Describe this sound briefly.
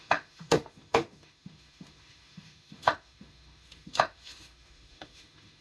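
A knife scraping and knocking on a round wooden chopping block as small whole fish are cleaned and cut: irregular sharp knocks, a few of them loud, with quieter scraping between.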